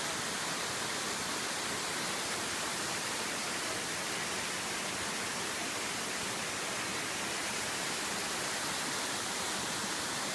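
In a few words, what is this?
waterfall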